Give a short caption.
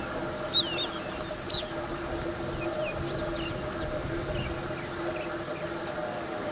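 Outdoor field ambience: a steady high insect drone with faint scattered bird chirps over a low steady hum.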